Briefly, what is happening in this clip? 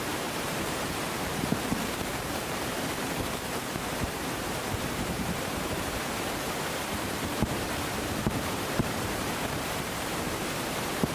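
Distant fireworks: short sharp pops and bangs at irregular intervals, about a dozen, over a steady rushing noise.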